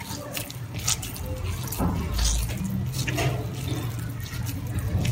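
Water dripping and splashing softly as a slice of bread, soaked in a bowl of water, is squeezed and shaped by hand, over a low steady hum.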